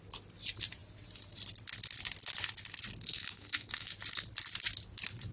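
Printed foil lollipop wrapper crinkling and tearing as fingers peel it off the candy: a dense run of sharp crackles, loudest in the middle, that stops shortly before the end.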